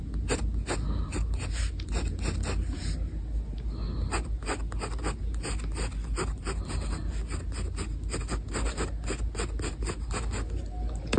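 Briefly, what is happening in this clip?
Graphite pencil shading on paper in quick, short strokes: a faint, dense run of scratches that goes on almost without pause.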